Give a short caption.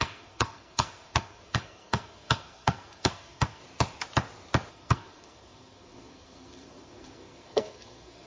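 A wooden stake being driven into the ground with hard knocks from a hatchet.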